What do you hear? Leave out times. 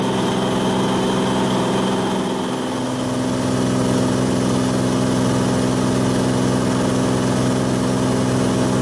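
Cabin drone of the Cirrus SR22's six-cylinder piston engine and propeller in cruise flight, a steady, loud hum.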